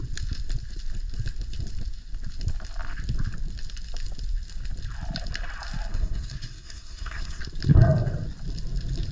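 Water sloshing and bubbling around the microphone, with a steady crackle of small clicks and a louder rush about eight seconds in.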